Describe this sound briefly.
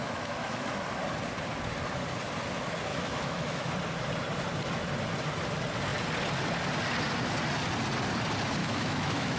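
Small caterpillar-style kiddie train running along its narrow rails.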